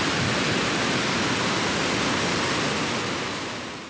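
A river in flood rushing through rapids: loud, steady churning of fast, muddy water. It fades out near the end.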